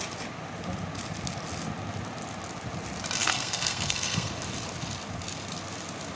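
A plastic snack packet crinkling as it is torn open, loudest for about a second halfway through, then fried snack mix with peanuts spilling out onto a disposable plate. Steady background noise runs underneath.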